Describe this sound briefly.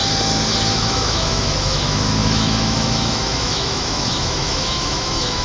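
Evening outdoor ambience.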